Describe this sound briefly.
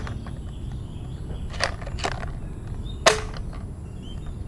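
Red spring-powered toy ball blaster firing plastic balls.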